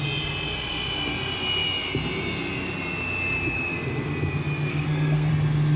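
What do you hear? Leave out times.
F/A-18 Hornet jet engines on the ramp spooling down after shutdown: a turbine whine falling steadily in pitch.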